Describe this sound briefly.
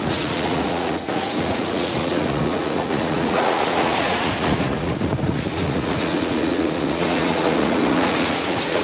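Copper tube cutting and end-forming machine running, a copper tube feeding through its roller straightener: a loud, steady mechanical running noise.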